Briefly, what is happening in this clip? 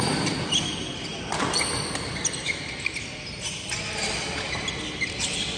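Badminton rally: a series of sharp smacks of rackets hitting the shuttlecock, echoing in the sports hall, with brief squeaks of shoes on the court floor between shots.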